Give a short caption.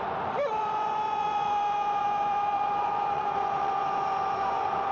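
A football commentator's drawn-out goal cry, "gol" held on one high note, celebrating a goal just scored.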